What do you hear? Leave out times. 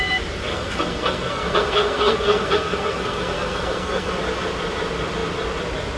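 Level-crossing warning bell ringing steadily.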